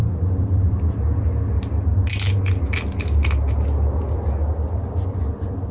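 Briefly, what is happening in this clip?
Small antler pressure flaker pressing flakes off the edge of a Flint Ridge flint biface: sharp clicks and snaps of stone in scattered clusters, with gaps between them, over a steady low hum.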